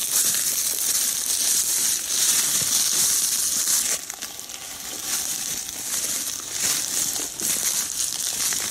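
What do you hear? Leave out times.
Irregular crackling and rustling of dry forest-floor litter of leaves, needles and twigs while moving through the woods.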